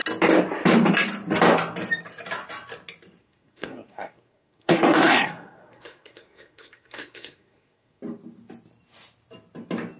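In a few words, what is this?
air hammer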